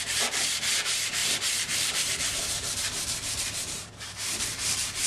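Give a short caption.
220-grit wet/dry sandpaper on a wooden block, scrubbed back and forth along a wetted handsaw blade to clean off rust and buildup.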